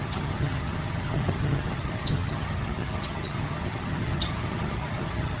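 Electric stand fan running with a steady hum. Over it come a few light clicks and soft low thumps from eating and handling food at the table.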